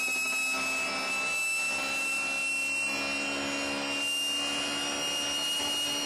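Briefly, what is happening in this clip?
Race car engine running hard, heard from inside the cockpit, with a high whine on top of it. The pitch climbs slowly as the car pulls along the straight.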